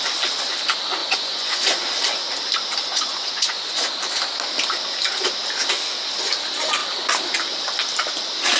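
Irregular soft clicks and smacks of someone eating rice and greens mukbang-style, a few a second, over a steady high drone of crickets. Near the end comes a louder, brief rush of noise.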